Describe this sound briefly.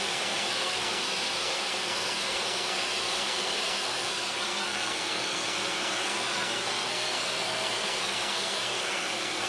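Table saw ripping a birch board lengthwise, the blade cutting with a steady hiss over the motor's hum.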